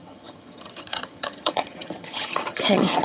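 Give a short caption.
Craft paper snips cutting through card in several quick runs of short, sharp snips, with pauses between the runs.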